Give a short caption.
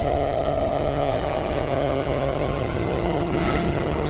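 Interior running noise of a C151B MRT train.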